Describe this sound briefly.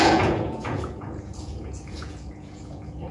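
Cats eating from food bowls.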